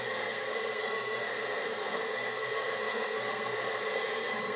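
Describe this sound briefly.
Electric kitchen mixer motor running steadily with a constant whine, evenly loaded throughout.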